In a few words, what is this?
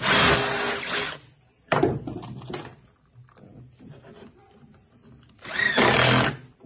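cordless drill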